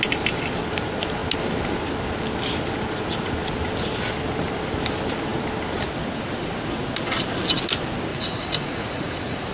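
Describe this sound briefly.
Irregular small clicks and light taps from hands working a plastic 80 mm computer fan: pressing rubber isolation pads onto it, handling its lead and fitting it into a radio transceiver's metal chassis.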